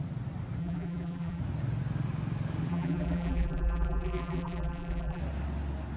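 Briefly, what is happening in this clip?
Steady outdoor background noise.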